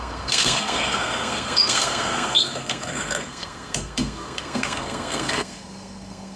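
Wooden-box Kalita hand coffee mill being cranked, crushing coffee beans with a gritty, rattling crunch and scattered sharp clicks. It stops about five seconds in. A brief low falling tone sounds at the very start.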